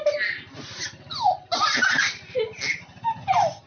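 A toddler laughing in repeated short bursts as he is tickled, mixed with an adult's playful voice.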